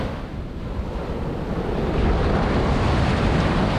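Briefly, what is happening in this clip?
Ocean surf breaking and washing up the beach, with wind buffeting the microphone in a heavy low rumble.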